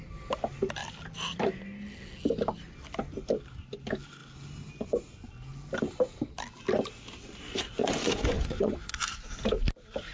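Handling noises on a small boat as a caught fish is held and unhooked: irregular knocks, clicks and rustles against the deck and fishing gear, with a few brief low voices.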